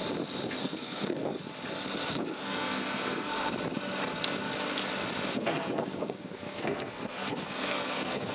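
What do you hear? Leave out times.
Komatsu hydraulic excavator's diesel engine and hydraulics working under load against a tree.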